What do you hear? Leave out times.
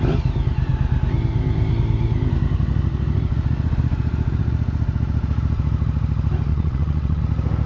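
Motorcycle engine running with a steady low pulse, heard close up from a handlebar-mounted camera as the bike rides slowly out onto the road.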